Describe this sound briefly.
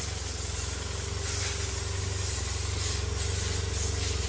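BMW F800ST's 798 cc parallel-twin engine idling steadily.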